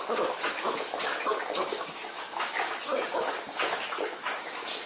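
Great Dane puppies lapping and slurping soft food from a shared pan, a quick, irregular run of wet smacks and laps.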